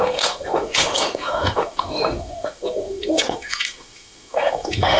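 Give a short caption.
A person chewing food close to the microphone, with many small wet clicks and soft crunches.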